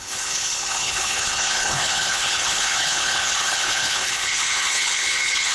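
Cordless drill running, boring a 2 mm hole into a 3D-printed plastic charging-adapter part: a steady motor whine with a hiss of cutting, which rises in pitch and gets louder about four and a half seconds in.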